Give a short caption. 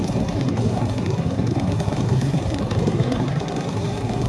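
Car engine and road noise heard from inside the cabin: a steady low rumble with no distinct events.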